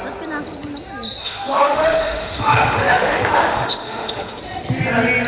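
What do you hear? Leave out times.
Basketball game: a ball bouncing on a concrete court, with players' and spectators' voices calling out almost without a break.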